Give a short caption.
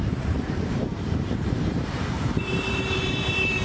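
Steady city traffic heard from a moving vehicle: a constant low engine and road rumble.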